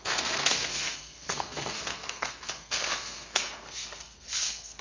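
Sheets of paper rustling and crinkling as they are handled by hand, in a run of irregular bursts with sharp crackles.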